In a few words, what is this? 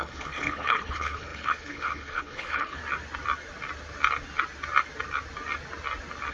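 clicking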